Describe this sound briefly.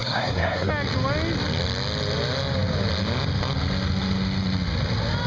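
Many compact-car engines revving and running in a demolition derby, their pitch rising and falling as the cars accelerate and ram one another, with voices mixed in.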